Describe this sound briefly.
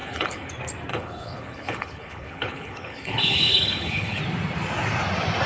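Footsteps walking on a dirt road.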